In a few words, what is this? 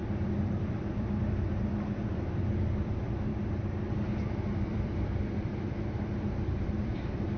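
ship engine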